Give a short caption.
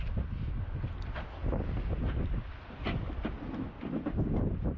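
Strong wind buffeting an action camera's microphone, a heavy low rumbling, with a few short knocks in between.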